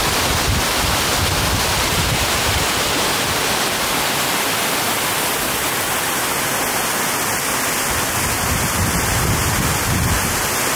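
Waterfall: falling water making a steady, even rushing hiss.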